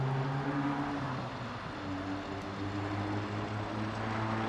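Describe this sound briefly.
Pair of Class 50 diesel-electric locomotives with English Electric 16-cylinder engines working hard up a gradient.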